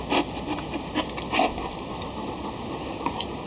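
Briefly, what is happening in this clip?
Akita puppy mouthing and licking a person's hand, with quiet panting and faint scuffling, broken by a few short knocks.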